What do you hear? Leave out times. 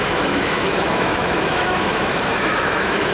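Jinan Quick UB-481 CNC router with automatic tool changer running, a steady mechanical noise blended with the constant din of a busy exhibition hall.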